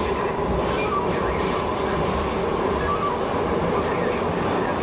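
Docklands Light Railway train running through a curving tunnel, heard from inside the train: a steady rumble of wheels on rail with a held whining tone over it.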